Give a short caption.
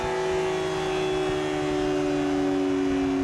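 Yamaha R6 (RJ11) inline-four engine running at high revs on a chassis dyno, its pitch sinking slowly as the revs come down, with a steady whine alongside. The engine, fitted with new valves, runs without the ticking it had before the repair.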